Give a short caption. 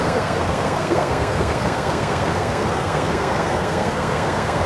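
Shallow river babbling over a stony gravel bed: a steady, even rush of flowing water.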